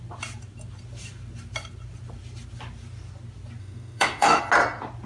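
Kitchenware clattering: faint taps and ticks as food is placed in a baking tray, then a louder clatter of three or four quick knocks of dishes a little after three and a half seconds in.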